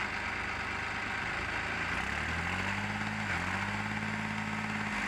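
New Holland 3630 tractor's three-cylinder diesel engine running, its revs rising about two seconds in as the driver puts on power to spin the rear wheels in deep loose soil. The revs dip briefly, hold, and ease off near the end. The tractor is stuck.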